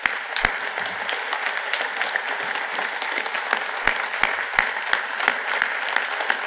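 Large audience of delegates giving a standing ovation: dense applause, with single sharp claps close by standing out about three times a second.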